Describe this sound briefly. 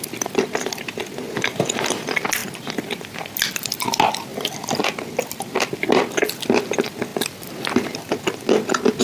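A woman biting and chewing crunchy lumps of dry clay, with sharp cracks and crunches scattered irregularly through the chewing.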